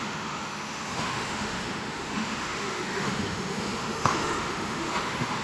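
A field of radio-controlled 4WD buggies racing: a steady high buzzing whine of many small motors and tyres on the track. A single sharp knock, the loudest moment, comes a little over three and a half seconds in.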